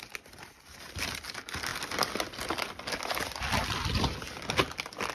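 Plastic mailer bag crinkling and rustling with small crackles as it is handled and opened by hand, picking up about a second in.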